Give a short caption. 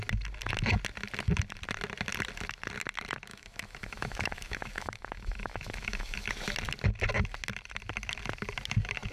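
Heavy rain and splashing water hitting the camera in a thunderstorm: a dense, continuous crackle of drops, with voices now and then.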